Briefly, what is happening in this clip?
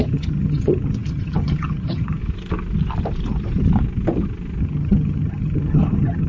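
Steady wind noise on the microphone over small waves lapping against the hull of a small boat at rest, with many light clicks and taps of water against the boat.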